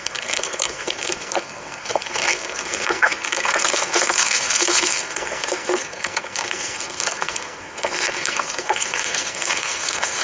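A parcel being opened by hand: its packaging crinkling and tearing in irregular bursts, with scattered small clicks and taps.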